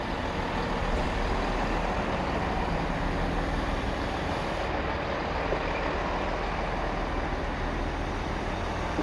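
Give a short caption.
Class 166 Networker Turbo diesel multiple unit running into the station.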